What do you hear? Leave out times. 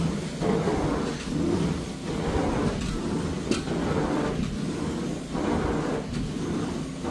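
Hot water carpet extraction wand hissing and slurping as it is drawn across wet carpet, sucking up water and solution.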